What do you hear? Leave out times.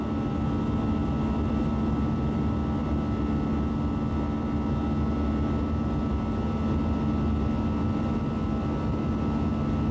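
In-cabin noise of an Airbus A320-214 in flight, its CFM56-5B engines running steadily: a constant rush of air with a low, steady hum and a fainter higher tone over it.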